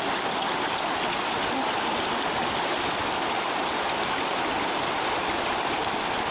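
Shallow rocky stream flowing over stones: a steady rush of water with faint small splashes.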